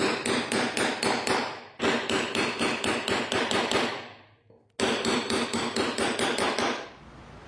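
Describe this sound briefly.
A small hammer tapping nails into wood in quick bursts of rapid, evenly spaced taps.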